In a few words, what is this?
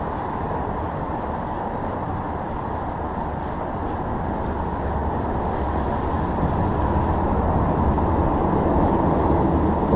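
bridge traffic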